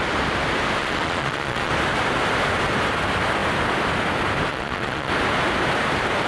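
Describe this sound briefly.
Small waves on a calm sea breaking at low tide.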